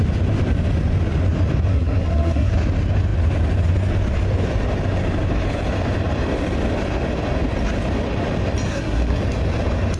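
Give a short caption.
Freight train cars rolling past at close range: a steady heavy rumble of steel wheels on the rails with clattering from the cars, and faint high wheel squeals now and then.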